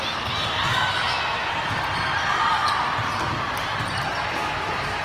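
Volleyballs thudding and bouncing on a hard sports-hall floor, with repeated dull thuds every second or so over a steady din of distant voices, echoing in a large hall.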